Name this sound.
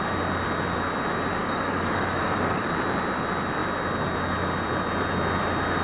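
RC plane motor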